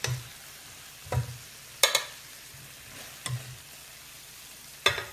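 Metal tongs clinking against a pan and a plate about five times, the loudest about two seconds in, over the faint steady sizzle of coconut milk simmering in the pan.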